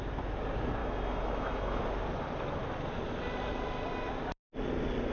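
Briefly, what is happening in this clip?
Motorcycle engine running under steady wind rumble on the microphone while riding.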